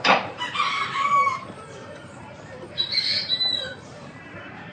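Two knocks at the start, then a bird calling twice: a pitched call held for about a second, and a shorter, higher one about three seconds in.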